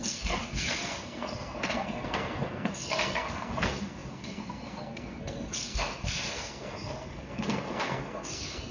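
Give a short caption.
BM A6 six-cavity PET stretch blow molding machine (6000 bottles per hour) running in production: a steady mechanical hum and clatter.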